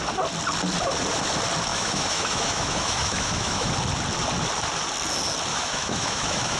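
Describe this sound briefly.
Taipan catamaran sailing at about 9 to 10 knots: steady rush of water past the hulls, with wind buffeting the microphone.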